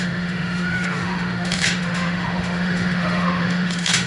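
Water at a rolling boil in an aluminium pot on a gas burner, bubbling as broken spaghetti is dropped in, over a steady low hum. A few sharp clicks sound, the loudest a little before halfway.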